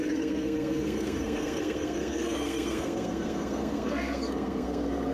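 The electric motor and gearbox of an RC rock crawler whine steadily as it crawls, the pitch wavering slightly with the throttle.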